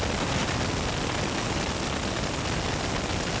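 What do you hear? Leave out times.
Loud, steady rush of wind and road noise from a moving car, with wind buffeting the phone's microphone.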